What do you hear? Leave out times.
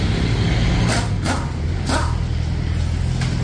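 A motor vehicle engine runs steadily.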